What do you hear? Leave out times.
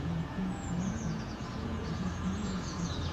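Small birds singing.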